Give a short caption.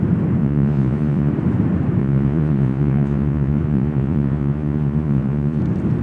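Surf breaking on a sandy beach: a steady low rushing of waves that swells slightly and eases without ever dropping away.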